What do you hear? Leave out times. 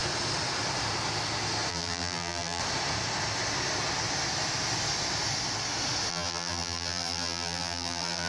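McDonnell Douglas MD-82's rear-mounted Pratt & Whitney JT8D turbofans running with a steady jet rumble and hiss.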